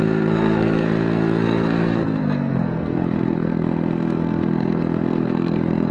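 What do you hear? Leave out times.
Honda Magna 50's small four-stroke single-cylinder engine, heard from on the bike while riding.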